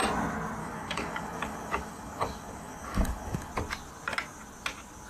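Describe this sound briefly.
A 5 mm Allen key turning the bottom adjusting screw of a composite door's hinge, screwing it in to raise a dropped door. Irregular metallic clicks and taps come as the key and a metal bar used for leverage knock against the hinge.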